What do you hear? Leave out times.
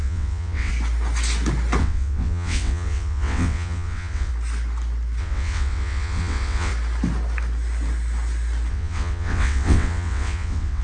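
Taekwondo point sparring in padded gear: scattered soft thuds and taps of feet moving on foam mats and padded gloves and kicks landing, over a steady low hum.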